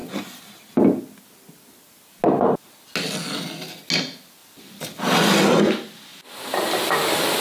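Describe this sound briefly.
Wooden block handled on a wooden tabletop: several scrapes and sharp knocks of wood on wood.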